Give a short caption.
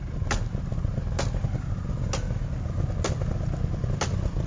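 A blade chopping at a fallen branch to clear a trail.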